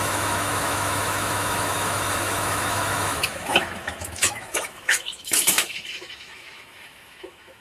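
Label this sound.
water pump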